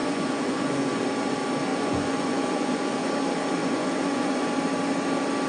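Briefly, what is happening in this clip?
Mazak CNC lathe running while its live milling spindle drives a tap in a floating tap holder into the face of a chucked part: a steady machine hum with a few constant tones.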